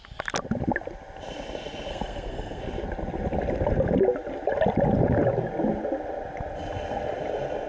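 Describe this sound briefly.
Water sloshing and gurgling around a camera held at and below the water surface, in irregular surges and gushes.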